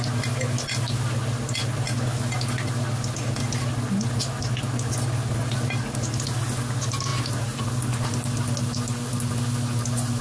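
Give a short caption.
Bread pastries deep-frying in hot oil in an aluminium wok: a steady sizzle with scattered crackles and pops, and metal tongs clicking against the pan and plate as pieces are lifted out.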